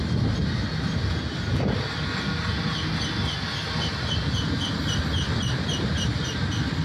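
Double-stack container train of well cars rolling past at close range: a steady rumble of steel wheels on rail, with a single knock about one and a half seconds in. From about two and a half seconds in, a rapid, even run of high chirps rides over the rumble.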